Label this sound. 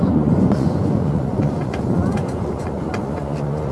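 ambient rumble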